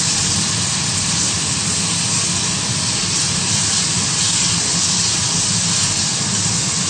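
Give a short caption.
Thin slices of beef frying in oil in a pan, sizzling steadily.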